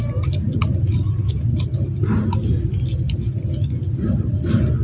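Beagle chewing a raw chicken breast bone, with irregular crunching and cracking clicks as the bone is bitten, over a steady low rumble.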